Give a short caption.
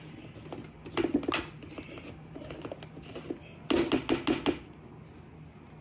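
Silicone spatula working in a mixing bowl, knocking against it: a few scattered taps.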